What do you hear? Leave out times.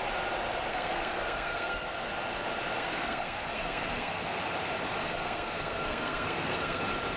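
Lockheed Martin F-35B's single F135 turbofan running at taxi power: a loud, steady jet roar with high whining tones.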